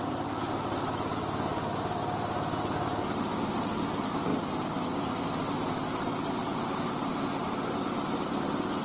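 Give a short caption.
Mobile rice-milling machine running steadily, its engine and milling mechanism giving an even, unchanging hum.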